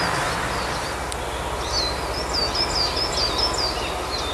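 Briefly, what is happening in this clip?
British Rail Class 14 diesel-hydraulic locomotive D9555 drawing slowly closer, its diesel engine a low steady hum.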